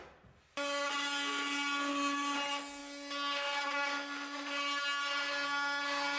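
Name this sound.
power drill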